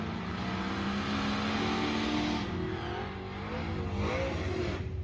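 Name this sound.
V8 engine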